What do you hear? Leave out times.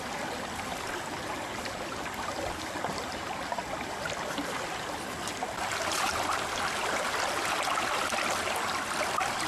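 Shallow stream trickling steadily over rocks, with a few sharp clicks from a knife working at freshwater mussel shells.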